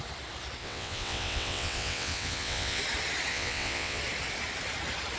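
Steady hiss of road traffic, tyres on a wet, slushy road, swelling a little in the middle.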